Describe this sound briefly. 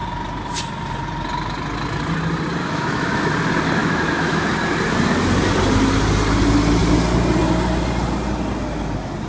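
Fire engine idling.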